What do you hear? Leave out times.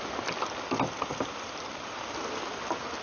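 Water splashing and pattering from a plastic bottle onto loose soil, over a steady hiss with scattered sharp taps and crackles.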